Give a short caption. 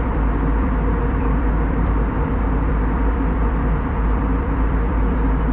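Steady cabin drone of an Airbus A321neo in flight at cruising altitude: engine noise and rushing airflow heard from inside the cabin, with a steady hum running through it.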